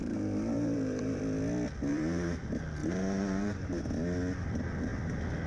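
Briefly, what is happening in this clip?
Off-road dirt bike engine being ridden hard, revs rising and falling constantly with the throttle and gear changes.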